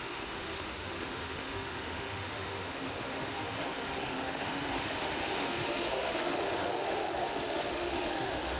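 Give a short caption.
Water spraying from a hose nozzle into a plastic pump box while a Seaflo 600-gallon-per-hour bilge pump runs continuously under it, a steady motor hum beneath the splashing as the pump sends the water out of its outlet.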